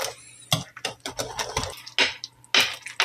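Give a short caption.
Close-up kitchen preparation sounds with no talk. A wire whisk beats a cream mixture in a bowl with quick, regular strokes early on. Scattered clicks and taps of a knife on coffee jelly cubes follow.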